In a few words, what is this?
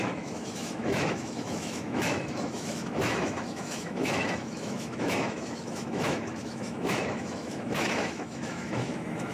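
forging press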